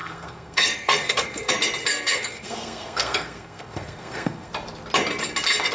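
Steel muffler being forced and twisted onto a Ford 800 tractor's exhaust pipe, clanking and scraping metal on metal. It comes in repeated bursts, starting about half a second in.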